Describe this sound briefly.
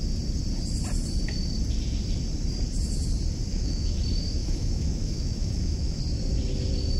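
Crickets chirping in a steady, faint, high-pitched chorus.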